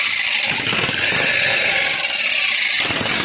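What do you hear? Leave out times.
16 kg demolition breaker hammering its chisel into concrete, a steady rapid hammering throughout.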